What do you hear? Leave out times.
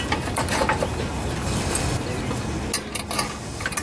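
Scattered light metallic clinks and taps as the cylinder head and its steel head bolts are fitted by hand onto a Briggs & Stratton small engine block during head gasket replacement.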